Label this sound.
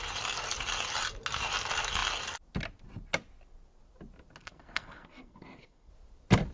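coffee grinder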